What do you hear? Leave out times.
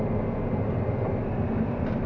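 Combine harvester running steadily while harvesting corn, heard from inside the cab: an even drone of engine and threshing machinery, with a few faint clicks.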